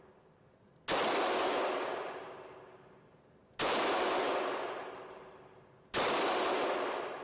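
FN Five-seveN pistol (5.7x28mm) firing three slow, aimed shots about two and a half seconds apart. Each loud crack is followed by a long echo dying away in the enclosed range.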